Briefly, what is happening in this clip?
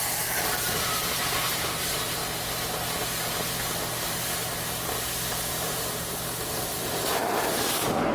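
Oxy-acetylene cutting torch burning through a rusty, mill-scaled steel I-beam flange.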